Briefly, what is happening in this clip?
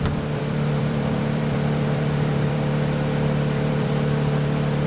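Motorboat engine running at a steady, even pitch, heard from inside the boat's wheelhouse, with a steady rushing hiss of the boat moving through the water.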